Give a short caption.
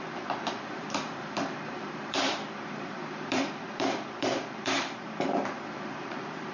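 A cooked mud crab's shell cracking and snapping as it is broken open by hand on a cutting board.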